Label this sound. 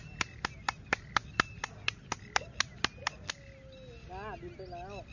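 clapping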